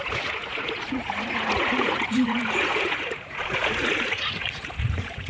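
River water splashing and rushing in two long swells as a large hooked wallago catfish thrashes against a handline. A single sharp click comes near the end.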